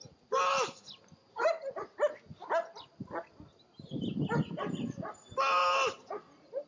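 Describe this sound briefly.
German shepherd barking repeatedly.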